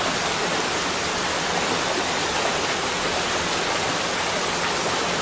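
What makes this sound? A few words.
waterfall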